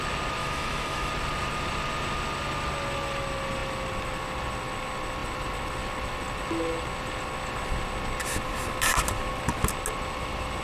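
A faint steady hum whose pitch sinks slightly, then a few sharp clicks or taps, the loudest about nine seconds in.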